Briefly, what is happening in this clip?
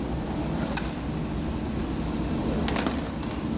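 Skateboard wheels rolling over asphalt with a steady low rumble.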